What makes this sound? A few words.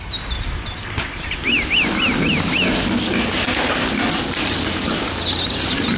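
wild boar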